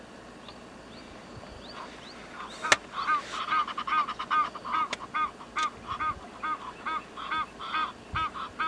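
A bird calling in a long, even series of short calls, about three a second, starting about two seconds in, with a single sharp click just before.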